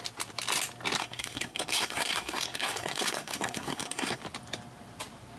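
Foil wrapper of a 1991 Fleer Ultra baseball card pack crinkling and tearing as it is ripped open by hand, a rapid crackle that dies away about four and a half seconds in.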